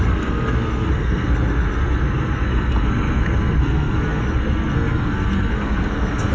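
Steady low rumble of a moving Amtrak passenger train, heard from inside the passenger car as it rolls along the track.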